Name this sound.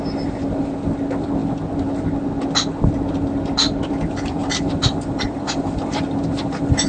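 hum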